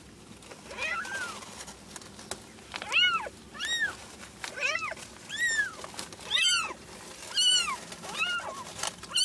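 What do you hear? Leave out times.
Newborn kitten mewing.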